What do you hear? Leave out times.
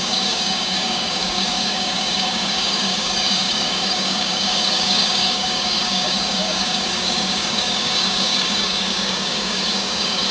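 BR Standard Class 4 2-6-4 tank steam locomotive standing with steam hissing steadily from it, with no exhaust beats.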